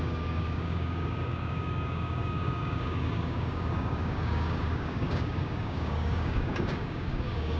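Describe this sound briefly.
Volvo crawler excavator's diesel engine running steadily under work, with a high whine that wavers in pitch as the boom and bucket move.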